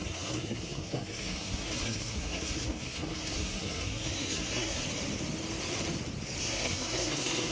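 Electric RC car driving fast over sand, its motor whine wavering up and down with the throttle under a steady rush of wind on the car's on-board microphone.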